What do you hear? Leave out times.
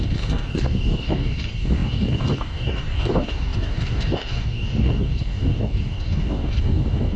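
Wind rushing over the microphone of a camera on a mountain bike riding down a dirt forest trail, with frequent clatter and knocks from the bike going over bumps. A steady high-pitched buzz runs underneath.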